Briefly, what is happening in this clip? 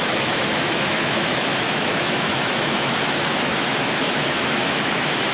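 Torrential rain and a swollen floodwater torrent rushing, a loud steady noise throughout.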